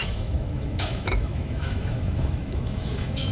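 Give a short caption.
A metal fork clinking against a ceramic plate as fruit is picked up.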